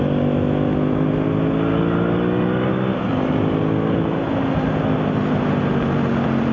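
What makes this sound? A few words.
motorcycle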